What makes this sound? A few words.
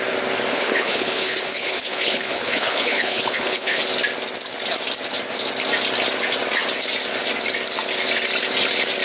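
gas burner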